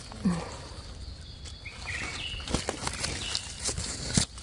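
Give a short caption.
Dry leaf litter rustling and crackling under boots and gloved hands as wild mushrooms are picked from the forest floor.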